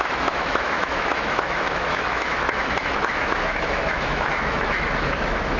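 A large congregation applauding: dense, steady clapping.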